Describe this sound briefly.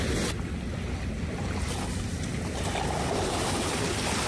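Shallow sea surf washing, with wind rumbling on the microphone.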